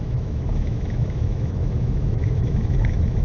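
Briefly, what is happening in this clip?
Steady low rumble of a car driving slowly, its engine and tyre noise heard from inside the cabin.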